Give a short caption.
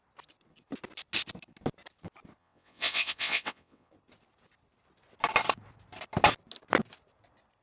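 Supercharger and intake parts being handled on a wooden workbench: scattered clicks and knocks with short scrapes.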